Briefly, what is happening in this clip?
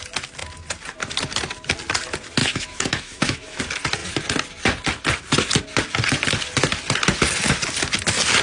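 Paper dragon hand puppet's jaws snapping and tapping shut over and over.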